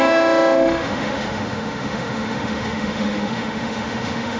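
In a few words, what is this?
freight train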